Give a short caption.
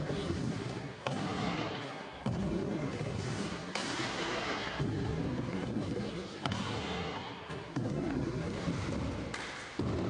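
Inline skate wheels rolling hard on a plywood skate ramp, a loud rumble broken by thuds of landings and drop-ins.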